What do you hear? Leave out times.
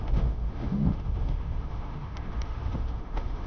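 Fat-tire Himiway e-bike riding over a rough, soft sandy trail: a steady rumble of wind and tyres on the mount, with frequent knocks and rattles as it bounces over ruts.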